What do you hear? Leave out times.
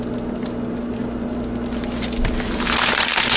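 Hands squeezing, folding and stretching a clear red slime packed with small colourful beads, giving crackling, squishing sounds in bursts, with three louder spells of squeezing.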